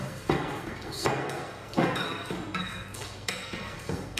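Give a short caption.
Potato masher mashing ripe bananas in a glass mixing bowl.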